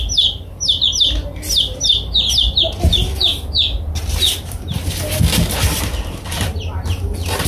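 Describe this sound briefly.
Chicks peeping in quick runs of short, high calls, with rustling and a few knocks from hands handling eggs and the foam incubator box.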